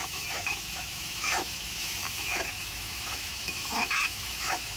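Onion, ginger-garlic and spice masala sizzling in oil in a kadhai while a metal spoon stirs it, scraping against the pan several times. The masala is being fried through just after the ground spices went in.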